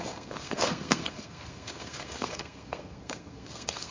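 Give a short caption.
Handling noises from a bundle of paper banknotes being opened and handled.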